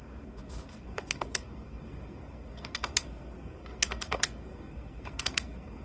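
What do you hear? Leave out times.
Number keys on a Cisco SPA508G IP phone's keypad clicking under a finger, in about six quick runs of three to seven presses: text being spelled out by pressing keys repeatedly to enter a speed-dial name.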